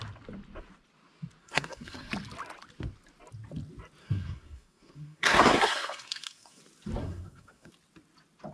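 A fish held in lip grips thrashing and splashing at the water surface beside a boat, with one big splash about halfway through.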